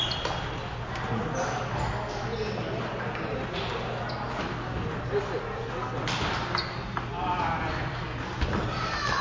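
Table tennis balls clicking off paddles and tables as rallies go on, with scattered clicks from several tables in a large hall. A background chatter of many voices runs underneath.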